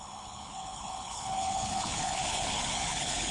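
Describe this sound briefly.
PKP Intercity ED161 Dart electric multiple unit passing close by at speed.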